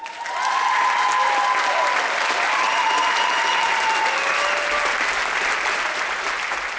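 Theatre audience clapping, with a few voices cheering; the applause swells up about half a second in and slowly tapers toward the end.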